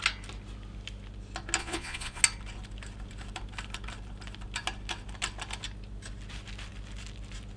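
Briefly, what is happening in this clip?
A screwdriver working the spring-loaded mounting screws of a CPU cooler on a motherboard.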